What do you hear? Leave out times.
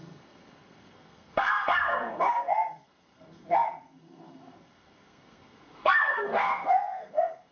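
Miniature schnauzer barking in several bursts of quick barks, with quieter stretches between the bursts.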